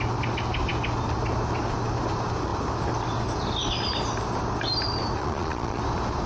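Gas camping stove burner hissing steadily under a pan of cheese sauce, with a spoon ticking and scraping against the pan near the start. A songbird sings a few short, high chirps midway.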